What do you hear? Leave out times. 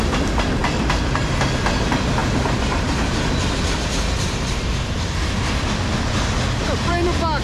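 Freight train cars rolling past close by: a steady rumble and clatter of steel wheels on the rails. Brief wavering wheel squeals come through now and then.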